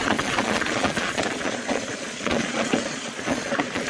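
Mountain bike rolling over loose, rocky ground: tyres crunching on stones, with irregular knocks and rattles from the bike.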